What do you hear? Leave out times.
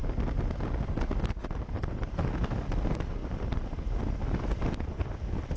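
Steady, loud wind buffeting the microphone of a camera on a motorcycle riding at road speed.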